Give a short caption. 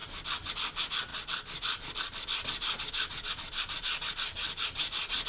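Sandpaper on a sanding block rubbed in quick back-and-forth strokes over the thin wooden horizontal stabilizer of a hand-launch glider, tapering it toward paper thin.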